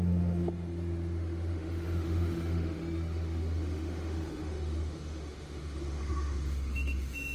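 Multimeter continuity beeper as its probe is held to the loudspeaker module's contacts to check the speaker coil: two short high blips, then a steady high beep near the end. A steady low hum runs underneath throughout.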